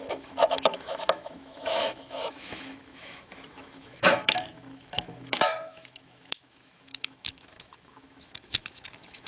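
Small plastic Bakugan toys being handled close up: rubbing and scattered small clicks of plastic against plastic and the table, with two sharper clicks about four and five seconds in.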